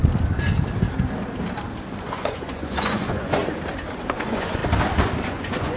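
Street ambience in a pedestrian shopping street: a steady low rumble with scattered knocks and clicks at irregular moments.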